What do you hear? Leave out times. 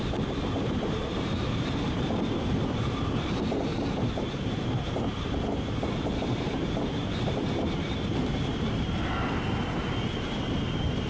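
Seibu 2000 series electric train running along the line, a steady rumble of wheels on track with a continuous high whine over it.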